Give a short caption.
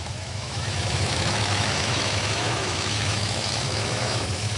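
Several full-size pickup truck engines in a demolition derby running and revving together, a loud, steady, low rumble with a few rising and falling revs.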